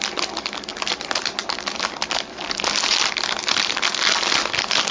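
Clear plastic wrapping crinkling and rustling as it is pulled off a small figurine by hand, with a brief lull about halfway through.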